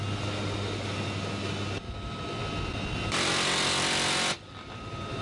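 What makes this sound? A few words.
machine gun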